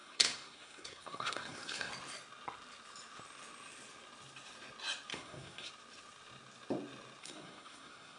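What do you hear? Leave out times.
Small hard plastic pieces of a Kinder Joy capsule and its toy clicking and knocking against a wooden table as they are handled, in scattered irregular taps with a few louder knocks.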